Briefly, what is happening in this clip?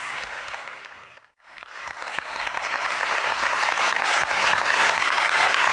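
Audience applauding.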